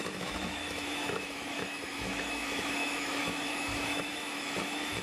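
Electric hand mixer running at a steady speed with a constant motor hum and whine, its beaters working a thick cookie dough of margarine, egg yolk and flour in a stainless steel bowl.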